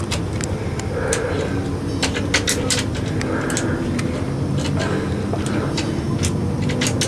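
Scattered sharp metallic clicks and clinks of via ferrata carabiners and lanyard against the steel safety cable, with a cluster of several about two and a half seconds in and another near the end.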